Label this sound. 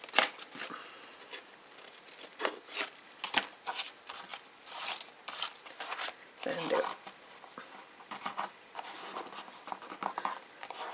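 scissors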